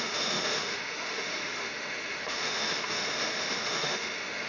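Metal lathe running with its tool cutting, turning down the diameter of a small bar for an exhaust valve guide: a steady noise with a thin high whine, which cuts off suddenly near the end.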